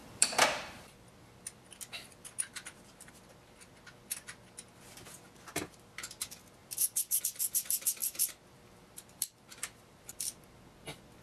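Ratchet clicking in a quick run while new spark plugs are threaded into the cylinder head, with scattered metal clinks of the tools and a sharper clink about half a second in.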